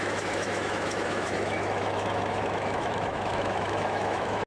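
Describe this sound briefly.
Diesel engine of an old 20-ton crawler bulldozer running steadily, heard from the operator's seat.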